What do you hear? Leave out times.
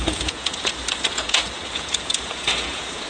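Wood fire crackling in a clay cob pizza oven.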